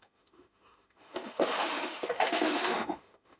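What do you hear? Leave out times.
Short knocks and clinks of hard objects being handled.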